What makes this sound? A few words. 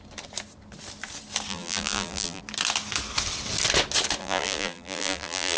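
packaging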